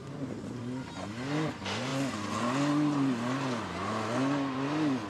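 Electric ATV's QS5000 motor whining, its pitch rising and falling repeatedly as the throttle and speed change over rough ground, with a steady hiss of tyres and wind behind it.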